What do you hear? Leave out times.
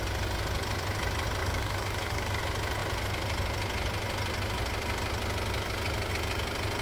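SsangYong Korando's engine idling steadily, heard from beneath the car.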